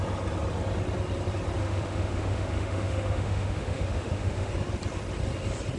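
Scania R450 truck's diesel engine idling steadily, a constant low hum with a faint steady whine above it.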